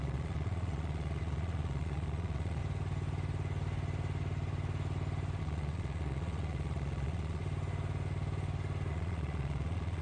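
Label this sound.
sawmill engine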